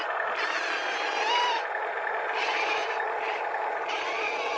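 Small electric motor and gears of a toy RC tracked dump truck whirring in spurts, with its tracks scraping through sand.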